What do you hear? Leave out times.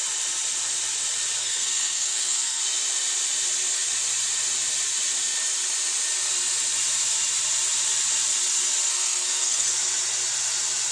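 Home-built knife-making belt grinder running steadily with no work on it: the sanding belt hisses over its wheels with a constant high whir.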